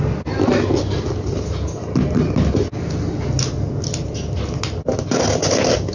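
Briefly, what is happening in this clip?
Hands handling a cardboard shipping box.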